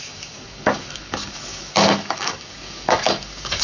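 Hands handling paper and small craft items on a craft mat: a few light knocks and taps, the sharpest about two seconds in, with some brief rubbing of paper near the end.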